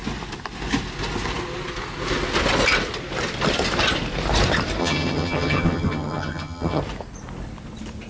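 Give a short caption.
Off-road jeep jolting over a rough trail.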